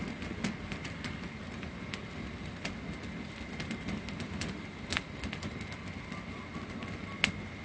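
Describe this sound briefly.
Small open fire of dry grass crackling faintly, with scattered irregular pops and snaps.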